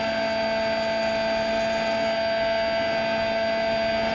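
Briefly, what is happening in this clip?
Electric motor and propeller of a fixed-wing drone in flight, a steady whine that shifts pitch slightly a few times with throttle.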